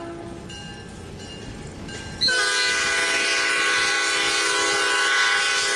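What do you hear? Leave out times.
A diesel freight train passing close.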